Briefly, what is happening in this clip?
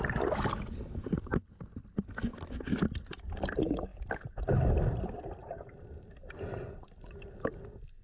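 Water gurgling and sloshing over an action camera's microphone during a spearfishing dive.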